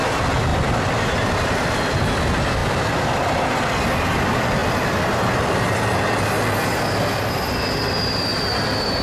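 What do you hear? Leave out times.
Intermodal freight train's container well cars rolling past: a steady, loud rumble and rattle of steel wheels on the rails.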